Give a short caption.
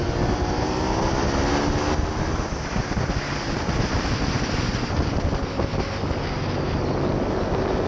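Ducati Multistrada's V-twin engine running hard at track speed, its pitch climbing under acceleration and falling back several times through the lap, over loud wind rush on the microphone.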